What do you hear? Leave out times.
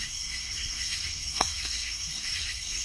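A steady high chorus of night insects, over a wood fire crackling with a few sharp pops.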